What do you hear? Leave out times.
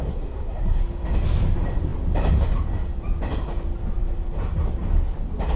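Interior running sound of a JR 115-series electric train car (KuHa 115-552) at speed: a steady low rumble from the bogies, with the clattering rattle typical of the KuHa 115-550 subseries trucks.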